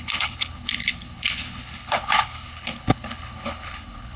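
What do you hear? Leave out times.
Irregular metallic clicks and short scrapes as the steel case back of a vintage Orient Surfer diver's watch is taken off and the watch and its metal bracelet are handled.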